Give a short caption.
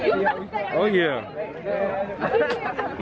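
Several young men talking over one another and exclaiming excitedly.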